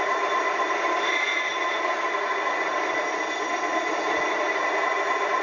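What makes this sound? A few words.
lathe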